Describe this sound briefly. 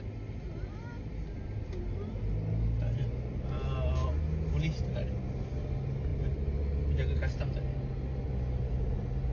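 Car cabin noise: a steady low engine and road rumble inside a moving car.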